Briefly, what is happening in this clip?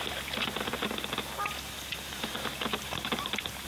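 Kayak paddle strokes: water dripping and splashing off the blades, a loose run of small clicks and patters. Faint bird calls sound a few times in the distance.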